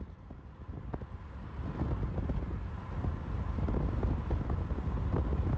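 Low, uneven rumble of a car on the move, heard from inside the cabin.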